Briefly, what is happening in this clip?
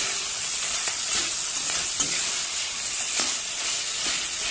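Ground cauliflower paste frying in mustard oil in a metal kadai, sizzling steadily while a spatula stirs and mixes it. Three sharp clinks of the spatula against the pan stand out.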